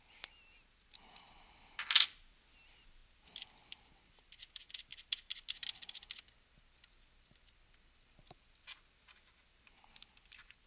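Small metal nuts clicking and scraping as they are picked up and set onto the mounting studs of a Cisco DFC3 daughter card. Scattered sharp clicks, with a quick run of ticks about four and a half to six and a half seconds in.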